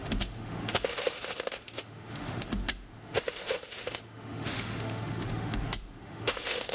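Pistol cartridges being pressed one by one into a magazine by hand: irregular sharp metallic clicks and clinks over handling rustle.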